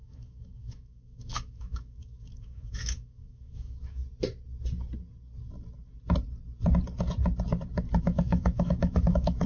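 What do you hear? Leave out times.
Eggs being cracked into a glass mixing bowl, heard as a scattering of sharp shell taps and cracks.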